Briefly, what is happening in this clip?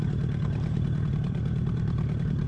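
Boat's outboard motor running steadily at low trolling speed, heard from aboard the boat.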